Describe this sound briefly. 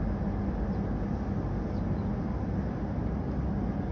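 Steady low rumbling room noise with a faint hiss and a few faint ticks, in a large tiled hall with no one speaking.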